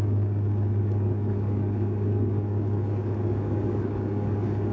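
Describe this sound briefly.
Turboprop airliner heard from inside the cabin while climbing after take-off: its engines and propellers make a steady low drone with a strong hum that stays unchanged throughout.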